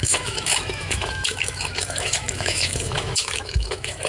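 Close-miked wet eating sounds: chewing and mouth smacks on fufu with slippery ogbono and ewedu soup, a quick, irregular run of sticky clicks and squelches.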